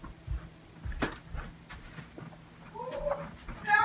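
Scattered soft thumps and knocks of a small pet scampering about on the floor, with one sharp click about a second in. Near the end comes a short, rising animal call.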